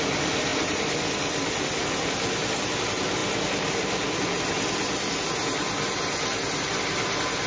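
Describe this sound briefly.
Band sawmill running steadily as its blade cuts a long slab from a cempedak heartwood log: an even, unbroken machine drone.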